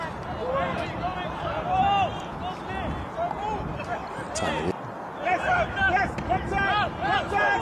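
Footballers calling and shouting to each other on the pitch, distant and unintelligible, over open-air ambience, with a brief cut about five seconds in.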